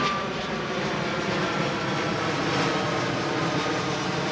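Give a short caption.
FedEx cargo plane on landing approach passing low overhead: its engines grow steadily louder.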